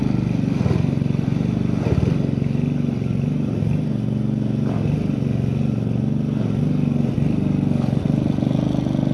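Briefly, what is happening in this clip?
Petrol walk-behind lawn mower engine running steadily while cutting long grass.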